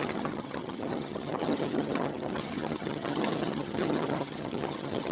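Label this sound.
wind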